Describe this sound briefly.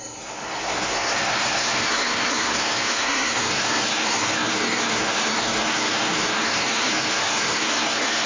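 Two Boucher 2100 standard gauge tinplate locomotives pulling a freight train on tinplate track: a steady rushing rattle of motors, gears and wheels.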